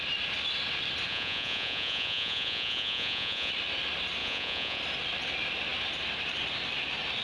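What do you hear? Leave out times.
Steady rain falling on the leaves and the nest, a continuous even hiss.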